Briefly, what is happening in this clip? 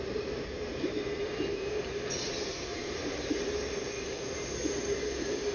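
Freight train of autorack cars rolling past: a steady rumble of steel wheels on rail.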